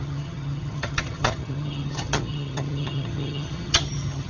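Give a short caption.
A dozen or so sharp metallic clicks and clinks, irregularly spaced, several ringing briefly, over a steady low hum of street noise.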